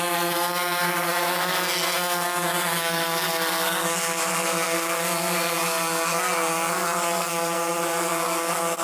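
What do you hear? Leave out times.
Steady buzzing whine of a quadcopter drone's motors and propellers, holding a nearly constant pitch.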